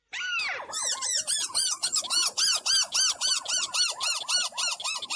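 Recorded rail or crake call played as a bird lure: a brief call, then after a short pause a fast, even chatter of arched notes, about four a second.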